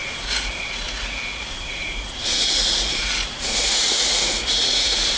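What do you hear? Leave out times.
Crickets chirping steadily in a night-time ambience, a high pulsing trill over a thin steady tone.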